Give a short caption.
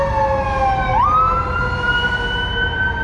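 Fire engine and command pickup leaving on a call: diesel engine running.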